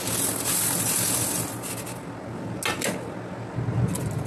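Granulated sugar sliding off a steel plate into a pan of simmering kheer: a soft hissing rush for about two seconds, then two sharp clicks just under three seconds in.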